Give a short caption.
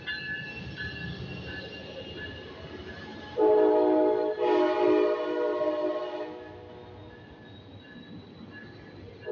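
A Coaster commuter train's Siemens Charger diesel locomotive pulling into a station.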